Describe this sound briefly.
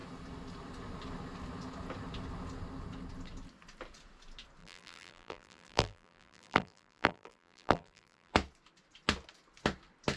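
Firewood being chopped.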